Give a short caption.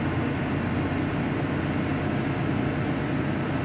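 Loud, steady machinery noise with a constant low hum that does not change throughout.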